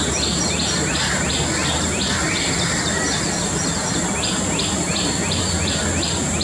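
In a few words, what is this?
birds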